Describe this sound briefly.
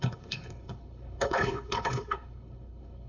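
Ice cubes clinking and clattering against each other and a hard container in four short bursts, with a few single clicks in between.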